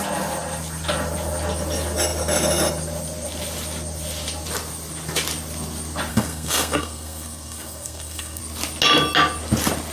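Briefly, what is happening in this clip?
Blacksmith's tongs and steel clinking and clanking while a hot workpiece is handled at the forge. Scattered clinks.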